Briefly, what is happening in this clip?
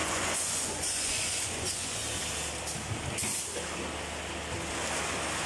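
Foam food-box vacuum forming and cutting machine running.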